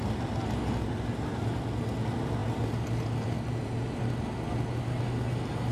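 Cabin sound of an ATR turboprop airliner on its takeoff roll at takeoff power: a loud, steady low propeller drone over rushing air and runway rumble.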